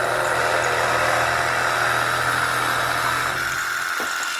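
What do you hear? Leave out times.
Proxxon SS 230/E mini jigsaw running, its reciprocating blade sawing through a thin wood sheet with a steady motor hum.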